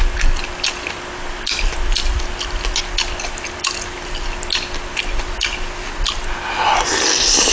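Close-miked chewing and sharp wet mouth clicks of a person eating udon noodles. Near the end comes a longer, louder slurp as soup is sipped from a spoon.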